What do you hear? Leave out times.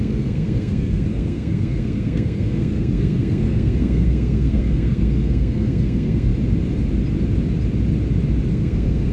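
Steady low drone of a Boeing 737-800 in flight, heard inside the passenger cabin: the CFM56 engines and the airflow over the fuselage.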